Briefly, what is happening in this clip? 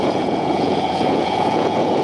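Off-road hill-climb buggy's engine running hard under load as it climbs a steep dirt mound.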